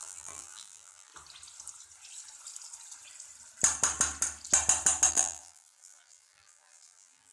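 Chopped fresh turmeric root and onion frying in oil in a steel pan, a steady sizzle, with a spoon scraping and knocking against the pan as it is stirred. About three and a half seconds in comes a burst of rapid, loud scraping strokes lasting nearly two seconds.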